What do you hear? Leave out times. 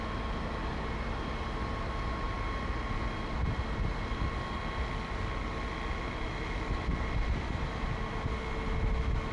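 Aerial ladder truck's engine and hydraulic system running steadily as the ladder is operated, a continuous mechanical drone with a few steady tones.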